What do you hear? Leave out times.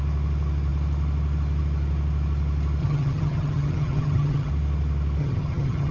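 John Deere 55 combine running steadily.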